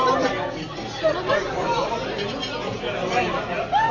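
Several people talking at once around a dining table, indistinct chatter, with a few faint clinks of tableware.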